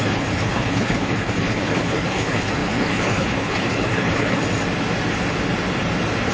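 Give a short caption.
Steady engine drone and road noise of a moving vehicle, heard from inside the cab while driving at a constant speed.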